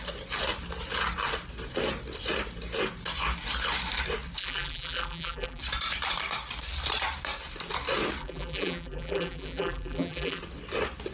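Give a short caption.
A person biting and chewing hard moulded ice, with dense, irregular crunching and crackling.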